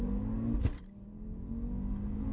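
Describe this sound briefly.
Audi RS3's 2.5-litre turbocharged five-cylinder engine.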